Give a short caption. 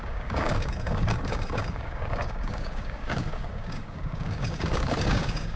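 Mountain bike rolling over a rocky dirt trail: a steady low rumble of tyres and wind on the camera microphone, broken by several clattering jolts as the bike bounces over rocks.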